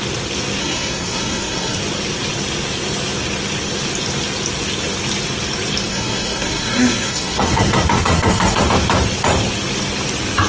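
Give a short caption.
Steady sizzle of chicken thighs frying in a skillet, with rice bubbling in a saucepan alongside.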